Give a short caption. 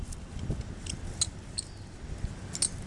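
Hand-cranked banding tool tensioning stainless steel strapping: scattered sharp metallic clicks and clinks from the tool and strap, over a low rumbling background.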